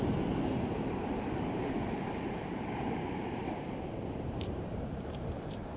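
Surf washing up the beach: a steady rush of breaking waves and foam running over sand, a little louder near the start.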